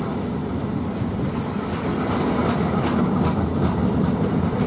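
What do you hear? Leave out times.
Freight train of sliding-wall covered wagons rolling past close by, wheels clattering steadily over the rails.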